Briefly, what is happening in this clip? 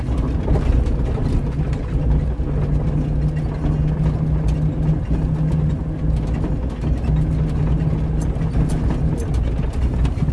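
Jeep Cherokee XJ engine running at low, steady revs as the Jeep crawls over a rough dirt trail, with scattered knocks and rattles from the vehicle over bumps.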